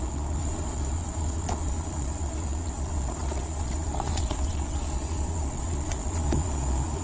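Steady background hum with a thin, constant high-pitched whine, and a few faint clicks and taps as the rubber shifter boot and small parts are handled on the floor pan.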